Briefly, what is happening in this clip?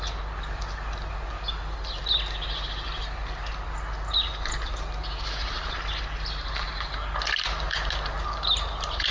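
Small songbirds chirping and calling in short, scattered notes.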